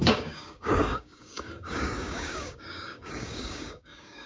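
Someone blowing hard by mouth across a wooden chair seat to clear off scraped stripper residue: two strong puffs about a second apart near the start, then softer noise for a second or two.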